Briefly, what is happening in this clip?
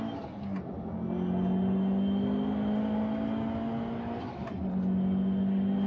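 Turbocharged 2.2-litre flat-four of a tuned Subaru VAB WRX STI (enlarged engine, swapped turbine) heard from inside the cabin under full throttle.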